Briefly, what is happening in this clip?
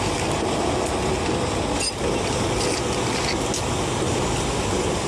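Caterpillar 374 tracked excavator's Cat C15 ACERT diesel engine running steadily while its steel tracks clank and knock as it travels slowly.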